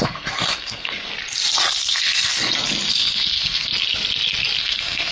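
A few clicks and knocks of cookware, then from about one and a half seconds in trout sizzling in a hot pan, a steady frying noise full of small crackles.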